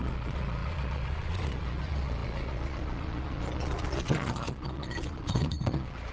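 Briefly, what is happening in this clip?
An engine idling steadily.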